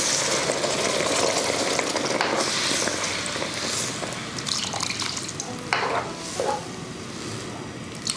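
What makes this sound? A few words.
wok sizzling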